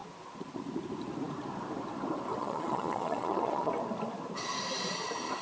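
Scuba exhaust bubbles gurgling, heard underwater, building from about half a second in. A steady high-pitched tone comes in suddenly near the end.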